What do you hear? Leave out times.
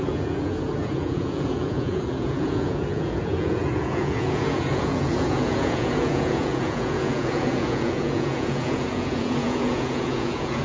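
A field of dirt late model race cars' V8 engines running together on a dirt oval as the pack comes up to speed on a green-flag restart.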